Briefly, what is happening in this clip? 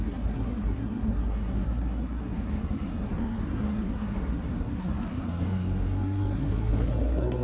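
Town-centre street traffic.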